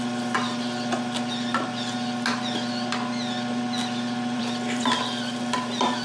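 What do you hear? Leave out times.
Masticating juicer running with a steady low hum.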